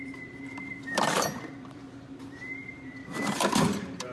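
Metal wrenches and hand tools clattering in a tool-chest drawer as it is rummaged through, in two bursts, the second near the end. Between them come a few held whistled notes.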